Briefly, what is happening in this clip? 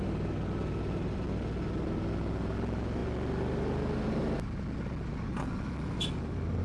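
Ducati Multistrada 1200S's L-twin engine running under way, its pitch climbing several times as the bike accelerates.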